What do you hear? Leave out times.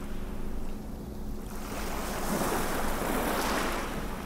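Ocean surf washing on a shore: two slow waves swell up and fall away.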